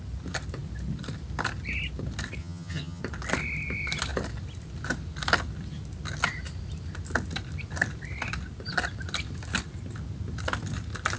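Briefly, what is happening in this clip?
Caged quail pecking at kale leaves and the cage floor: faint, irregular soft clicks, with a few brief, faint chirps scattered through.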